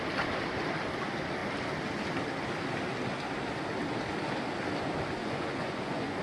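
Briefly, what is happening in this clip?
River rapids rushing steadily, a continuous noise of whitewater pouring over rocks and a weir.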